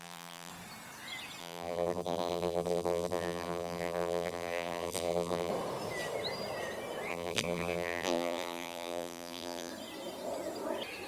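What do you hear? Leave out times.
Outdoor countryside ambience.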